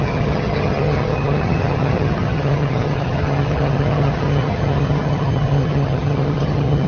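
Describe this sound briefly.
Cessna 208 Grand Caravan's PT6A turboprop engine and propeller running at high power during the takeoff, heard inside the cockpit as a steady, loud drone with a high whine.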